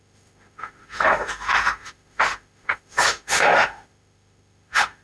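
A large sheet of paper being flexed and bent into a curve by hand, rustling and crackling in a series of short bursts, loudest about three and a half seconds in.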